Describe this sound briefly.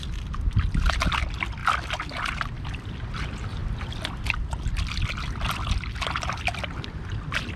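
Wet squelching, sloshing and squishing of hands kneading a raw octopus with salt to strip its slime, in irregular clusters over a steady low rumble.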